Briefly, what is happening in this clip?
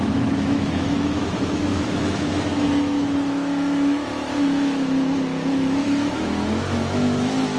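Outlaw 4x4 class pulling truck's engine held at high revs under load on a pull.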